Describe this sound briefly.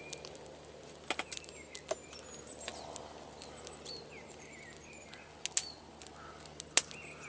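Small birds chirping in the open, with irregular sharp pops and crackles from a wood campfire.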